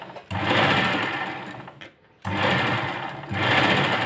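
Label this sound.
sewing machine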